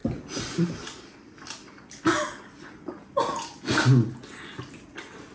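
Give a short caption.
Wet slurping and sucking mouth sounds from people eating momo in a soupy jhol sauce, broken by short hums and murmurs.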